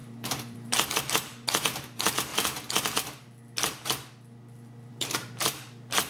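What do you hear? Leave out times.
IBM Correcting Selectric III electric typewriter typing in quick bursts of sharp key strikes with short pauses between them, over the steady hum of its running motor.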